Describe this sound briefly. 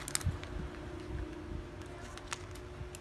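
Small cardboard jewellery box and paper packaging being handled and opened: a drawer slid out, a folded paper envelope unfolded, with scattered sharp clicks and taps over a faint steady hum.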